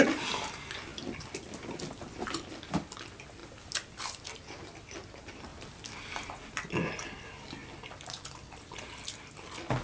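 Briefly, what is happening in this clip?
Chicken McNuggets being chewed and bitten by two people eating quickly, close to the microphone.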